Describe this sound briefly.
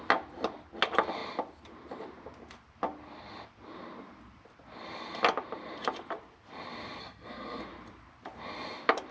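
Metal handling as a new fuel transfer pump is worked by hand onto its mount on a Caterpillar 3406B diesel engine: irregular sharp clicks and knocks, with softer scraping noise in between.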